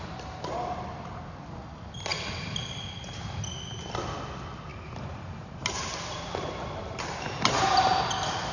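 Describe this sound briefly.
Badminton rally.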